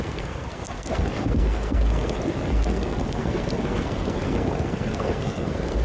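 Outdoor wind buffeting the microphone in deep rumbling gusts, over a steady rushing background, with a few faint crackles from the wood fire under the Dutch oven.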